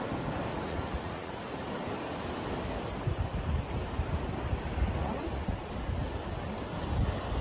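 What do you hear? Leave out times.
Turbulent whitewater rushing and churning below aqueduct gates: a steady, even rush of water.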